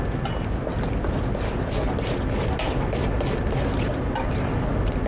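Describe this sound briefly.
Metal spoon stirring beaten eggs into thick hush puppy batter in a stainless steel mixing bowl, with repeated scraping and clicking of the spoon against the bowl.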